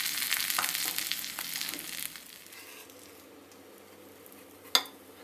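Mussel omelette sizzling in hot vegetable oil in a frying pan. The sizzle stops about two seconds in. Near the end come two sharp clicks, about a second apart, as the omelette is slid from the pan onto a plate with a metal spatula.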